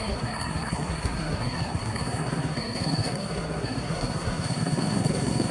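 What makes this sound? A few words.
combine harvester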